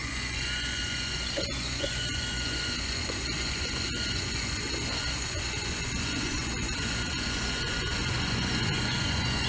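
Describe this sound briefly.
Caterpillar 235 hydraulic excavator at work: its diesel engine runs steadily under a continuous high-pitched hydraulic whine, with occasional sharp knocks.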